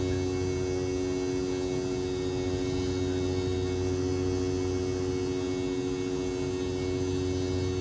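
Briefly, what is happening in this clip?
Boeing 717-200's rear-mounted Rolls-Royce BR715 turbofan engines running at climb thrust, heard inside the cabin right beside the nacelle: a steady, loud hum of several held tones with a slow pulsing beat.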